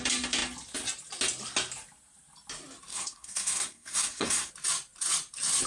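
Tap water splashing over a large oven glass panel being rinsed in a too-small kitchen sink, with irregular knocks as the glass is shifted about. There is a brief pause about one and a half seconds in.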